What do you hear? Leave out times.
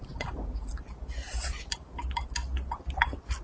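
Close-up eating sounds: chewing and small mouth noises as a person eats a bowl of rice and braised food.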